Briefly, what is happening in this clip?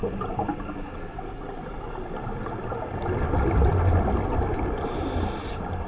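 Scuba regulator breathing underwater.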